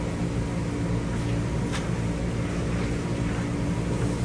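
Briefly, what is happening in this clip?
Steady low hum of commercial kitchen equipment under a large steel pot of pork being stir-fried with a wooden paddle.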